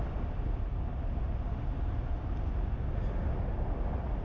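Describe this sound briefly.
Steady wind rush and low rumble on the microphone of a 3000-watt DIY e-bike riding fast on pavement, with a thin steady whine running underneath.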